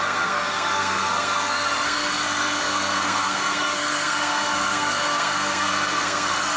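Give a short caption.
RX-30L lab vacuum homogenizer mixer running, its motors and pump giving a steady mechanical drone.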